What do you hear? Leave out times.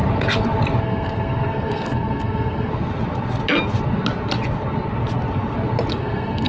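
Metal spoon scooping rice in a stainless steel pot: scattered light clinks and scrapes.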